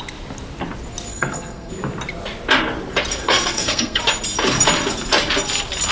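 Metallic clicks, clinks and rattles. They are sparse at first, then about three seconds in a sharp loud click starts a dense, busier run of clattering with a ringing metallic edge.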